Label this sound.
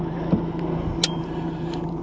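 boat motor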